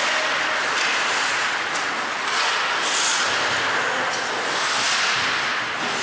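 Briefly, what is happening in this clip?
Ice hockey play: skates scraping the ice, with scattered sharp knocks of sticks and puck over a steady rush of noise.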